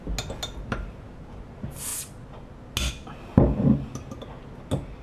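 Metal bottle-opener hook of a pen-sized multi-tool being worked against the crown cap of a glass bottle: a scatter of sharp clicks and clinks, with a couple of short scraping rasps as the cap is levered.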